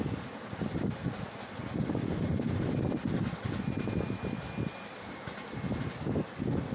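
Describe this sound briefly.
Irregular rumbling and rustling noise of moving air buffeting the microphone.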